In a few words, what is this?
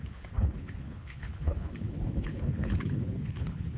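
wind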